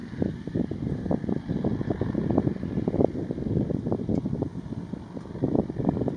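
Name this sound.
motorcycle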